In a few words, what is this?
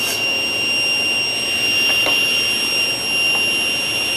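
table saw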